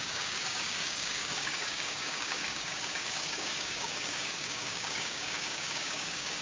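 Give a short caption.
Heavy storm rain falling steadily: a dense, even hiss of countless drops on the ground and foliage.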